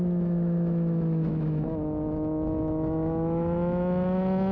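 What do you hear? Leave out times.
Sport motorcycle engine heard from onboard at racing speed.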